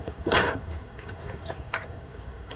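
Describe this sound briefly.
Sweet Baby Ray's plastic squeeze bottle of barbecue sauce squeezed upside down, sauce and air sputtering out in an irregular run of wet crackles and clicks.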